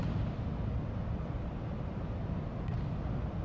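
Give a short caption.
Volleyball thuds as the ball is struck and bounces.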